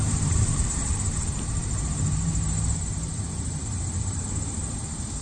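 Steady high trilling of insects, with a low rumble underneath.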